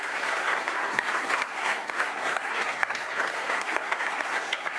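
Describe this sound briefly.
Audience and cast applauding: dense, steady clapping that holds at an even level.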